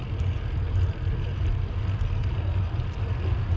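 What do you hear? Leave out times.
Steady low rumble of riding noise from a bicycle rolling along a path.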